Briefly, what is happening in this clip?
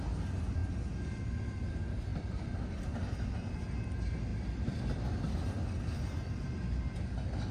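CN double-stack intermodal container train rolling past, a steady low rumble of steel wheels on the rails with a faint, thin, high steady tone above it.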